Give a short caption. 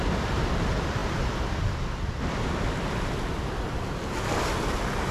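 Sea surf: waves breaking and washing up the shore, the rushing wash swelling louder and easing off in turn.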